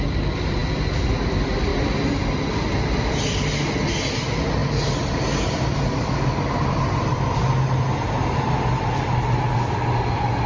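Train running: a steady loud rumble with a low hum, and a whine that slowly falls in pitch from about seven and a half seconds in. A few short hissing sounds come about three and a half to four and a half seconds in.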